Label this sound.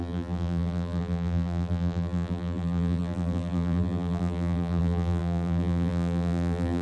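powerboat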